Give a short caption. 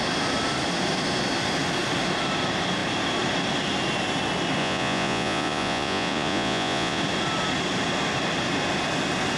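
Jet airliner taxiing, its turbofan engines giving a steady rushing noise with a thin high whine held over it.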